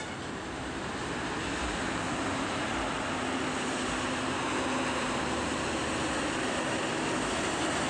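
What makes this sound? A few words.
truck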